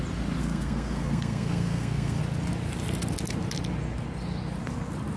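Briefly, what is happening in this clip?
Steady low outdoor rumble.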